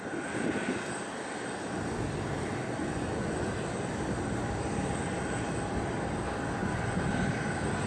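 Jet engines of a Boeing 747-400 at takeoff thrust on its takeoff roll: a steady, distant roar with a high whine. It fades in at the very start.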